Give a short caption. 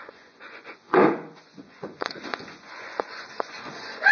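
Hard smacks of objects being struck in an angry outburst.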